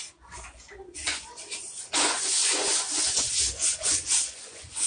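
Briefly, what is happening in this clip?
Whiteboard being wiped clean with a duster.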